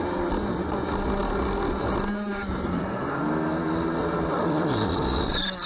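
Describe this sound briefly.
Small RC speedboat's motor whining, heard from a camera on its deck, over water splashing and hissing against the hull as it runs through surf.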